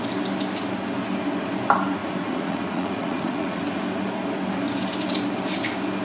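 Knife cutting through peeled potatoes held in the hand, with a short sharp knock about one and a half seconds in as potato halves are set into a glass baking dish, and a brief crisp scrape of the blade through a potato near the end. A steady low hum runs underneath.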